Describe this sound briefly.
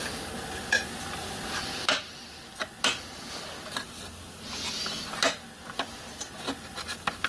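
Hands fitting a clear plastic pulley guard and its small brass fittings onto a miniature lathe: scattered sharp clicks and light metallic taps, with rubbing and scraping in between.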